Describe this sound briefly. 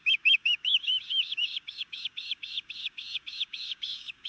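Juvenile osprey food-begging at the nest.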